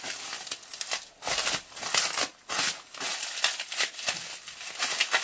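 Bubble wrap being handled and wrapped around a product: plastic crinkling and rustling in irregular bursts with short pauses.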